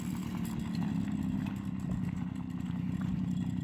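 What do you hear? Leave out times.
Suzuki LT50 quad's small two-stroke engine running as it is ridden, its pitch wavering up and down with the throttle.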